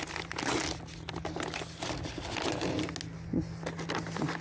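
Plastic candy bag crinkling as it is pulled open by hand, loudest less than a second in, then smaller crackles as it is worked open.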